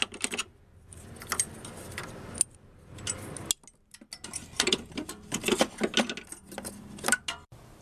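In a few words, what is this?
power tool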